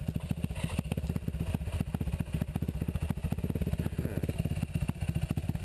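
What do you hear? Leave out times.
Dirt bike engine running at low speed on a rough, rutted trail, with the bike clattering and rattling over the bumps.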